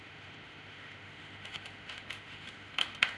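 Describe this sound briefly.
Light clicks and taps of small projector parts being handled during disassembly.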